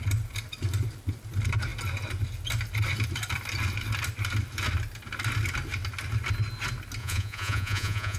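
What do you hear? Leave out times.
Steel blacksmith tongs and tools clinking and rattling while blades are handled in the forge, over a low steady rumble.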